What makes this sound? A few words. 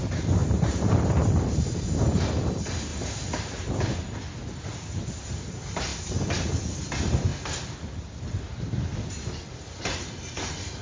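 freight train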